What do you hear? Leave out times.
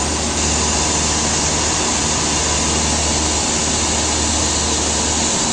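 Cessna 172's piston engine and propeller droning steadily in flight, heard from inside the cabin, with a constant rush of air noise over it.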